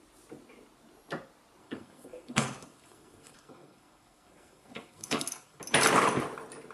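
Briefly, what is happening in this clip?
Metal clicks and clunks of a single-stage reloading press and collet bullet puller being worked to pull a bullet from a cartridge: the cartridge fitted into the shell holder, the press lever and ram moved, the collet handle turned.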